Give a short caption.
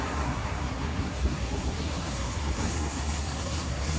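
A BNSF freight train of enclosed autorack cars rolling past, a steady low rumble of wheels on rails.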